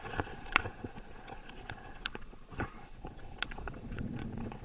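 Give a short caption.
Wind buffeting the microphone of a camera mounted on a tandem paraglider during launch and climb-out, heard as a low muffled rumble. A few sharp knocks from the harness and rigging come through.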